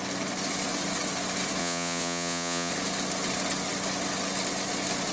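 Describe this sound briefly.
An engine running steadily at idle, its even drone unchanging throughout, with a faint click or two.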